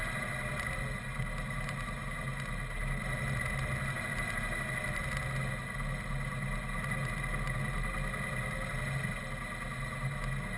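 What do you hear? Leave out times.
Engine of the vehicle carrying the camera, running steadily as it travels along the road, heard up close.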